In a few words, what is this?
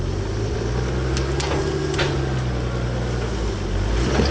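truck engine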